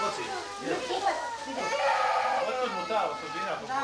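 Several children talking over one another, a busy babble of young voices.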